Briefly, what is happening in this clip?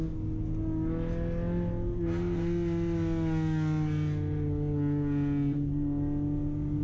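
Honda H22A Euro-R 2.2-litre VTEC four-cylinder engine, breathing through a 4-2-1 header and 3-inch piping, heard from inside the car's cabin as it is driven. Its pitch rises and falls with the throttle.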